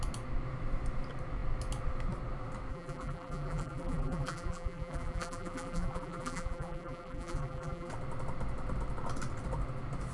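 Typing on a computer keyboard: irregular runs of keystroke clicks, over a faint steady hum.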